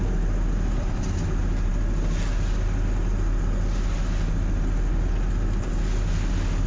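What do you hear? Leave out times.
Perkins T6.3544M turbocharged six-cylinder marine diesel running steadily under way, heard from inside the wheelhouse.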